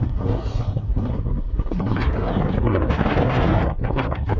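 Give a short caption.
Wind buffeting a GoPro's microphone: a loud, steady low rumble that does not let up, with a voice heard through it in places.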